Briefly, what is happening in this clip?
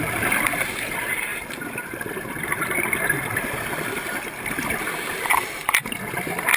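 Underwater noise heard through an HD Hero camera's waterproof housing during a fast-current drift dive: a steady, muffled rush of water with scuba exhaust bubbles gurgling now and then.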